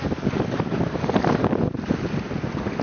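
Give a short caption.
Strong wind buffeting the microphone, over the rush of sea waves and moving water.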